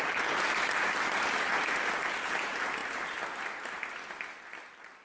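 Audience applauding: a dense clatter of hand claps that thins and fades out over the last few seconds.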